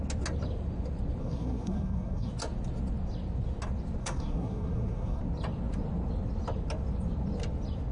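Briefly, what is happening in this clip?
Irregular sharp clicks and light taps of hand tools and an ignition-coil connector and bolt being handled and fitted in the engine bay, over a steady low background rumble.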